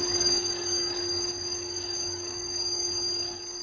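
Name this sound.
lathe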